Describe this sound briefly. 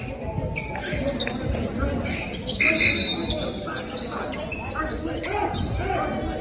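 Basketball bouncing on a hardwood gym floor, with people talking and the echo of a large indoor gym.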